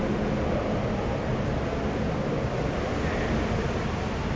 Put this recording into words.
Merida - Mexique, Un espace sonore empli de quiétude à l'intérieur du "Passage de la Révolution"